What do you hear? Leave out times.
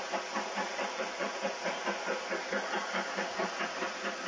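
GWR 5101-class 2-6-2 tank locomotive No 5199 approaching under steam, its exhaust beating in a steady, even rhythm. The beats grow louder as it draws nearer.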